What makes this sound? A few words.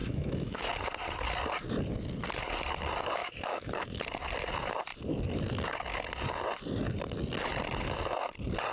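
ice skate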